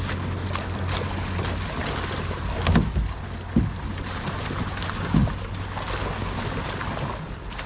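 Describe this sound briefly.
Wind on the microphone and water lapping as a cast net is hauled in hand over hand.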